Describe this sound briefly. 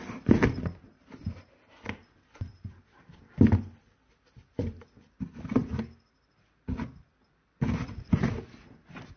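Cardboard boxes being thumped, swatted and scratched as a cat and a person's hand jab at each other through the holes of a box fort. The knocks come irregularly, some in quick flurries.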